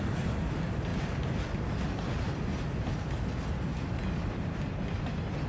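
Empty freight cars of a train rolling past close by: a steady rumble of steel wheels on the rails with faint repeated clicking.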